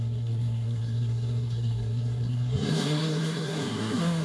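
Mud-race buggy's engine held at steady revs on the start line, then revving sharply about three seconds in as the buggy launches and holding at high revs. A rush of noise from the tyres throwing dirt comes in with the launch.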